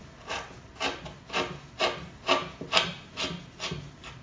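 A threaded plastic drywall anchor being screwed into drywall with a hand screwdriver: a rhythmic scraping and grinding of the threads cutting into the gypsum, about two strokes a second with each turn, growing fainter near the end as the anchor seats flush.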